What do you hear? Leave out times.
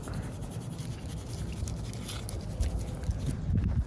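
Footsteps and scuffing on dry dirt ground, quiet.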